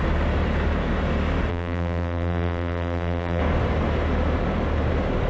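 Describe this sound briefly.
Motor scooter being ridden at a steady cruising speed: its engine and the road noise run evenly, with no sudden changes.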